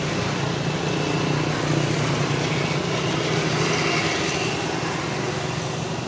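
A motor vehicle's engine running steadily: a low hum under a hiss, swelling a little in the middle and easing near the end.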